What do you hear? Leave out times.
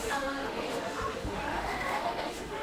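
Overlapping chatter of many students talking at once in a classroom, with no single voice standing out, over a steady low rumble.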